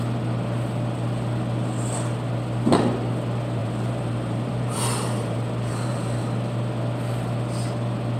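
Steady low hum of a gym room, with one sharp knock about three seconds in and a few soft scuffs, like shoes on a rubber floor mat.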